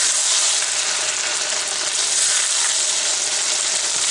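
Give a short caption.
Chicken pieces frying in oil and spice masala in a nonstick wok, a steady sizzle, while a wooden spatula stirs and scrapes through them. This is the bhuna stage, the chicken browning in the masala.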